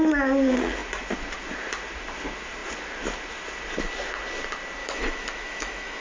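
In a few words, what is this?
baby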